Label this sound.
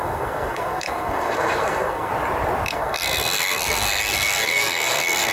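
fishing reel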